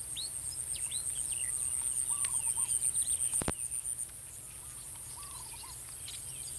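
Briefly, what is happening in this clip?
Swamp ambience: an insect trilling in a fast, even pulse that swells and fades in bouts.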